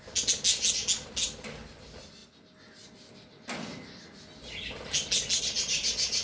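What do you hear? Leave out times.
Caged budgerigars chattering in several bursts of rapid, high chirps.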